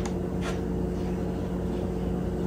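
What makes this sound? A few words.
spoon stirring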